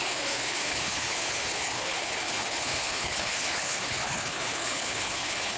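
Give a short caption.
Small rock fountain in a backyard pond, its jet bubbling and splashing steadily into the water.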